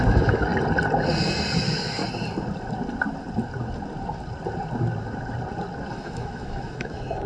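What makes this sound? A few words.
scuba regulator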